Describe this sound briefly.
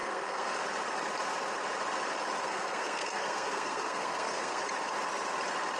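Engine of a small work vehicle running steadily as it drives along, with a constant mechanical clatter.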